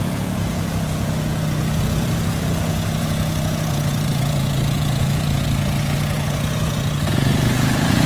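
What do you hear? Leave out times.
A Suzuki KingQuad 750 ATV's single-cylinder engine running as the quad drives through shallow water, with water splashing and spraying around the wheels.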